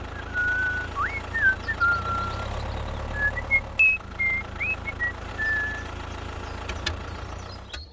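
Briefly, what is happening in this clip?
A tractor engine running steadily at idle with a low, even hum, over which a string of short, high whistled notes rises and falls.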